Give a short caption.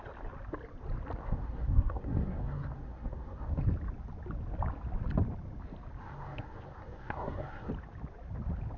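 Kayak paddle strokes dipping and splashing in calm water, irregular and repeated.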